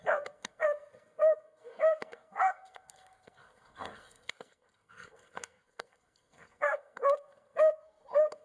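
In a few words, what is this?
dog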